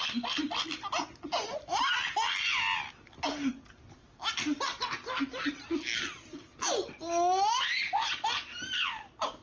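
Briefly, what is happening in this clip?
Baby laughing in repeated belly-laugh fits.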